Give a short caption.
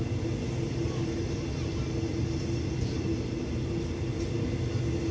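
Passenger coaches of an express train rolling slowly past along the platform: a steady rumble of wheels on rail with a constant droning hum.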